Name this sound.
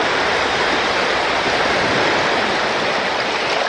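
ocean waves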